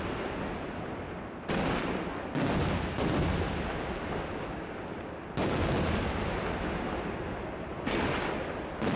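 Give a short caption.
Aerial firework shells from a La Rosa Artist Fireworks display bursting overhead with sharp booms.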